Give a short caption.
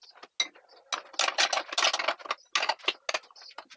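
Steel chisel scraping and cutting a spinning maçaranduba hardwood blank on a homemade wood lathe, a dense, steady rasping noise.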